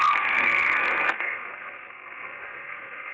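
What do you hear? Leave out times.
Two-way radio receiver, a Uniden HR2510 10-metre transceiver, picking up a signal.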